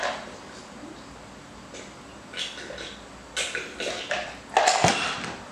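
A person gulping a drink from a plastic cup, with a few short gulps and breaths, the loudest about five seconds in.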